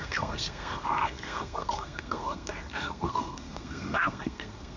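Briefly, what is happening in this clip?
A man whispering close to the microphone, speaking continuously in a low voice.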